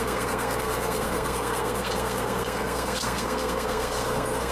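Pencil scratching on drawing paper in quick, repeated shading strokes, laying in the dark tone at the base of an apple drawing, over a steady background hum.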